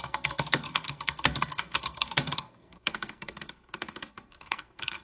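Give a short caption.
Rapid typing on a Corsair K100 mechanical keyboard, first with its stock Cherry MX Silver linear switches.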